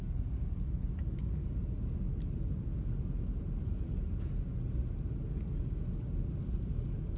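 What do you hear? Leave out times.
Steady low rumble heard aboard a car ferry: the ship's engines droning together with the noise of wind and water.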